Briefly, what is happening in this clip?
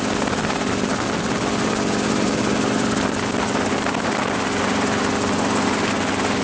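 Helicopter engine and rotor running steadily, heard from inside the cabin: an even drone with a steady hum of several tones under a broad hiss.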